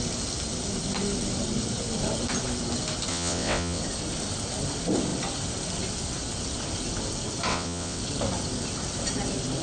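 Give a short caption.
Diced vegetables sizzling steadily in a frying pan.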